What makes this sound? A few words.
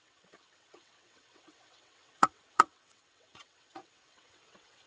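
hand saw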